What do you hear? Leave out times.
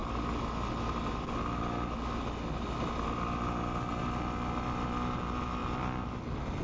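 Motorcycle engine accelerating through the gears.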